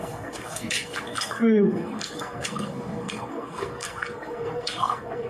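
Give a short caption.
Eating sounds from hand-eating at a table: scattered light clinks and taps of a plate, and fingers working the rice.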